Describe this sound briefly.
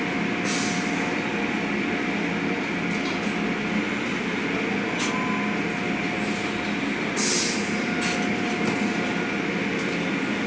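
Automatic car wash running, heard from inside the car: a steady rush of water spray pouring over the car under a constant machinery hum, with a few short hissing bursts of spray.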